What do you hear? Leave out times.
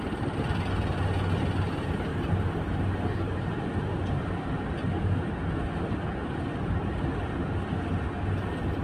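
Tugboat's diesel engines running steadily with a low hum, heard from inside the wheelhouse while the tug pushes its bow against a tanker's hull.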